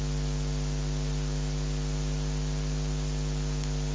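Steady electrical mains hum with a hiss of static on the audio line, and one faint click near the end.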